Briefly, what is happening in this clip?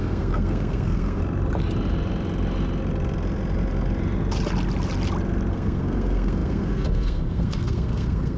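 Boat engine running steadily at low revs, with a few short knocks and clicks over it.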